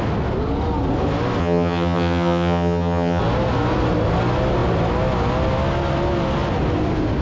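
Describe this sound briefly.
Dirt late model race car engine running hard, its pitch rising and falling again and again, over a constant noise of the car at speed.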